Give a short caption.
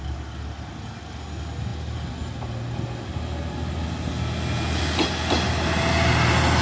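Isumi Railway 300-series diesel railcar passing.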